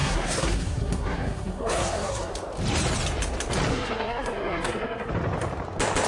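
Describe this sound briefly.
Rapid automatic gunfire from rifles and machine guns in a sustained firefight.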